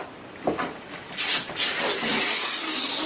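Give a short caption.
Hands handling a desktop PC case, rubbing and sliding against it, heard as rough scraping hiss.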